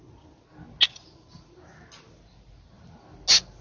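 A pause in speech with low room noise, broken by one sharp click about a second in and a short hiss near the end.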